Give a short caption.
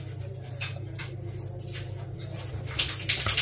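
Plates and cutlery clinking and knocking while cold cuts and bread are handled and arranged on plates.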